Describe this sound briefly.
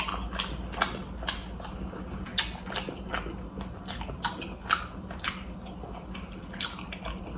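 Baked chicken drumstick being bitten and chewed, faint, with many small irregular mouth clicks.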